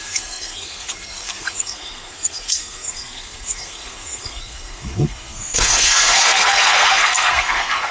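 A single shot from a Smith & Wesson 1911 Pro Series 9mm pistol about five and a half seconds in, slowed to one-third speed, its report trailing off over about two and a half seconds.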